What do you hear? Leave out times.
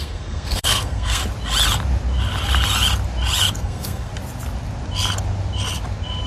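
Axial SCX24 Deadbolt micro RC crawler's small electric motor and gears whining in short stop-start throttle bursts, with its tyres scrabbling over rock, over a steady low rumble.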